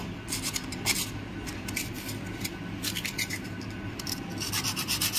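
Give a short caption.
Sandpaper rubbed quickly back and forth along the edge of an umbrella sewing machine's sheet-steel face plate, rasping in rapid strokes to round off a sharp burr that was cutting the thread.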